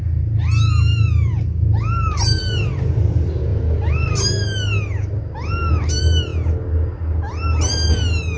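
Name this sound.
kitten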